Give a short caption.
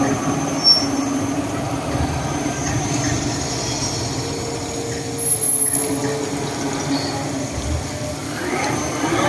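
An aging Top Spin thrill ride running its cycle: a steady mechanical hum from its drive, with creaks from the moving structure.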